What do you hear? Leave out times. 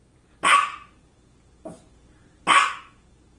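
Small dog barking.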